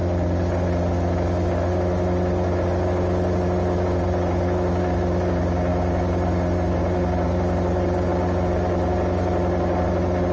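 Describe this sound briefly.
2008 Maserati GranTurismo's V8 catching on a cold start.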